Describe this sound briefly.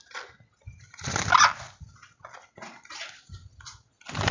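Parakeets bathing in a shallow bowl of water, with scattered splashes and wing flutters.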